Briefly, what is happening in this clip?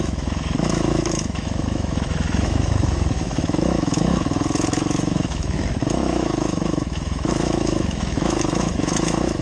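Off-road dirt bike engine revving and easing off over and over as it is ridden hard, with short sharp knocks here and there.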